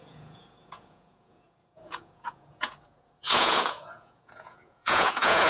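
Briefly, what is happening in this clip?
Pneumatic impact wrench hammering at the top bolt of a Ford Fiesta front shock absorber to undo it.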